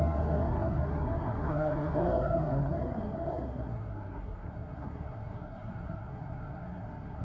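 Small backhoe loader's diesel engine pulling hard as the machine drives off, with a high whine over it for about four seconds. It then drops back to a steady lower running sound.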